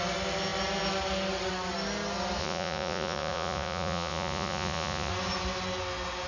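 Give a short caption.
DJI Phantom quadcopter in flight: the electric motors and propellers give a steady multi-tone buzz.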